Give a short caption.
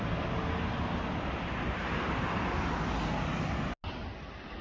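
Jet engine noise from a Boeing 777-300ER's GE90 turbofans as the airliner passes low on landing approach, a dense steady rumble and roar.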